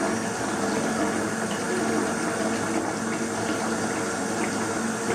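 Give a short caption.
Water running steadily in a bathtub: a continuous, unbroken rushing.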